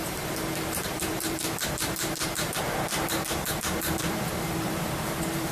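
Typing on a computer keyboard: a quick run of key clicks from about half a second in until about three and a half seconds in, then it stops. A steady faint hum sits underneath.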